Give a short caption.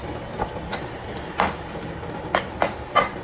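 A metal spoon clinking against a ceramic mixing bowl while a thick mashed sweet potato dough is stirred, about six sharp clinks at uneven intervals.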